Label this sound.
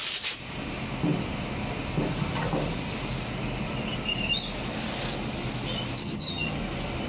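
air blow gun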